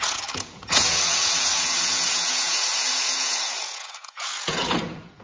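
Milwaukee cordless ratchet running on a battery terminal bolt: a short spin, then a steady run of about three and a half seconds, then another short spin near the end.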